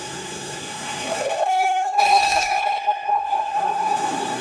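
Steam whistle of LMS 3F 'Jinty' 0-6-0 tank engine No. 47406 blown once for about three seconds. It slides up in pitch as it opens, steps up a little, then holds a steady note before fading out near the end, over a steady hiss.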